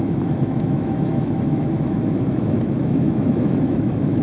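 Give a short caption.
Steady cabin noise inside a Boeing 777-300ER climbing out after takeoff: the even rumble of its GE90 engines and the airflow, with a faint steady hum above it.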